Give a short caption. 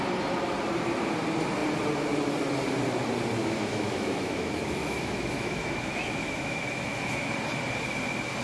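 Soviet-era E-series metro train arriving and braking: its traction motor whine falls slowly and steadily in pitch as it slows to a stop.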